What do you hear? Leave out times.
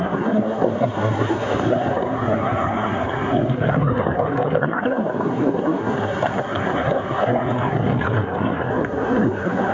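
Underwater noise on a scuba dive: a steady, muffled rushing and gurgling of water, picked up through the sealed body of a waterproof compact camera.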